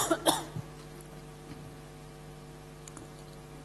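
A brief cough into a microphone at the very start, then near silence: a faint steady hum with a few faint clicks.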